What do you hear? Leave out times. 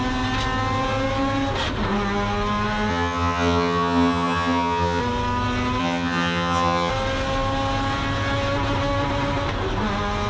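Mazda RX-8's 192 PS four-port Renesis two-rotor rotary engine at racing pace through a home-made long-tube exhaust with a Borla muffler. The pitch climbs steadily in each gear and drops sharply at the gear changes, with a few short sharp cracks where the car slows and shifts down.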